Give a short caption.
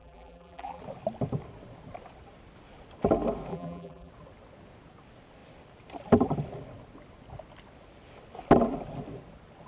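Canoe paddle strokes.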